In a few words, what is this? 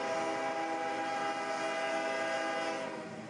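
train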